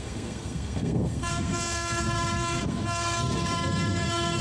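Train horn sounding in two long steady blasts, the first starting about one and a half seconds in and the second following after a brief break, over the steady running noise of a moving train.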